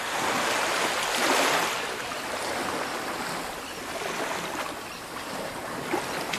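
Rushing water noise, as of water moving underwater, swelling about a second in and then easing to a steady wash, with a few faint ticks near the end.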